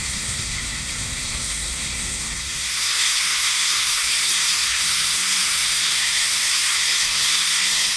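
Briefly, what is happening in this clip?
Steady hiss, with no clear single source.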